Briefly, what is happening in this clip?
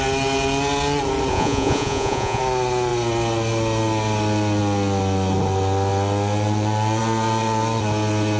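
MotoGP racing motorcycle engine running at high revs around the track.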